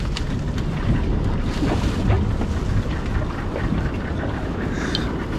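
Wind buffeting the microphone over the wash of choppy sea around a small open fiberglass fishing boat, a steady low rumble with a few light knocks.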